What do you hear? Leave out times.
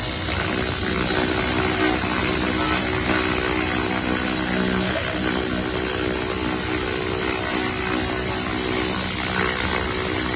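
Pulsed fiber laser cleaner stripping paint from a steel bar: a loud, steady hiss over a low machine hum.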